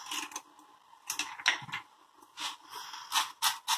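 Stainless-steel salt grinder being twisted over a frying pan: a quick run of dry grinding clicks, about five a second, in the second half, after a few scattered small clicks and knocks.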